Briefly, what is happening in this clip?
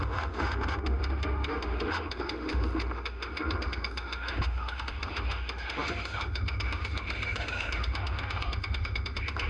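Wind buffeting the microphone of a camera mounted on a road bicycle, with steady rattling and jolting from the mount as the bike rolls over a rough mountain road.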